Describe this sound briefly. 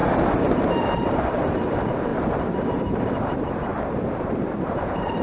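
Heavy wind buffeting on the camera's microphone during a fast downhill ride: a loud, steady low rumbling rush.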